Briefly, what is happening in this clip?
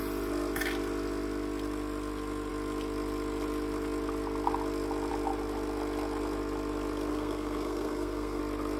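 Krups Dolce Gusto Mini Me capsule coffee machine's pump running with a steady hum while it forces hot water through a lungo capsule.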